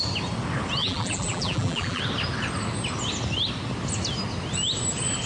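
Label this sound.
birds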